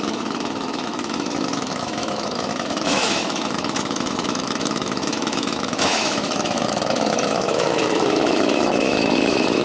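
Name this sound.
chainsaw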